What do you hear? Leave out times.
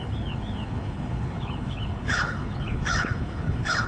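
Bird calls.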